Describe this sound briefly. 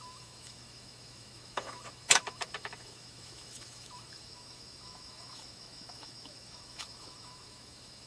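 Steady chirring of insects in the surrounding forest, with a few sharp clicks and knocks.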